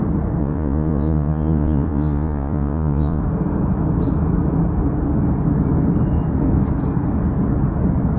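Outdoor ambience: a steady low rumble, with a short high chirp repeating about once a second.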